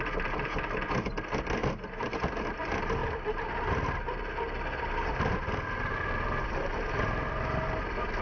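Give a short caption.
Small open-wheel race car's engine, heard from onboard.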